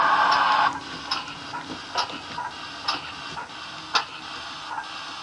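Hornby Castle Class model steam locomotive with a Loksound 5 DCC sound decoder running slowly. A steady hiss from its speaker cuts off about half a second in, then light, unevenly spaced clicks and ticks follow.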